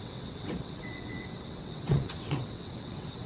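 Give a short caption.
Insects calling in a steady, high-pitched chorus, faint throughout. A few soft knocks break in.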